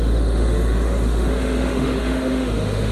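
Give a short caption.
Volvo crawler excavator's diesel engine running steadily with a constant hum.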